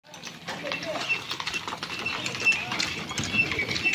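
Bullocks walking on a dirt road, hooves clopping irregularly, with a short high chirp repeating throughout and low voices in the background. The sound starts suddenly just after the beginning.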